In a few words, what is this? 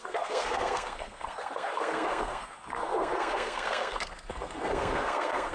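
water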